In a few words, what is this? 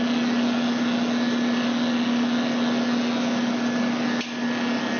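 hair clipper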